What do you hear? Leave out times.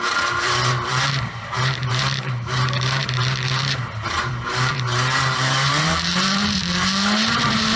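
Banger racing car's engine heard from inside its stripped cabin, running steadily.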